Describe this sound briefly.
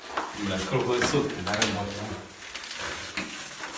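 Heating pipe being bent and fixed to foil-faced foam insulation: scraping and rustling from the pipe and foil, broken by sharp clicks of plastic clips and pipe handling, in a small hard-walled space.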